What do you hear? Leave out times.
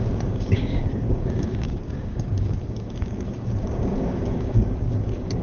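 Sausages on metal skewers roasting over wood embers, with scattered crackles and pops.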